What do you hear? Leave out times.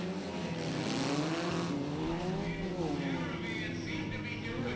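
Several old street-car engines revving hard and dropping back again and again as a field of battered cars races and shoves across a muddy dirt track.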